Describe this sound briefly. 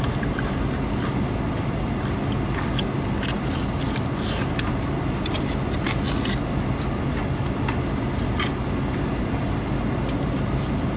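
Steady low hum of a car running, heard inside the cabin, with scattered soft crunchy clicks of a person chewing a piece of fried chicken.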